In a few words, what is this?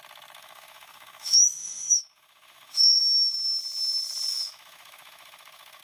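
steam whistle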